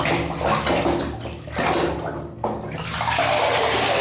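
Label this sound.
water splashing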